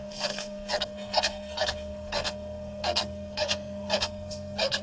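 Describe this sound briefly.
Frogs calling at the waterhole.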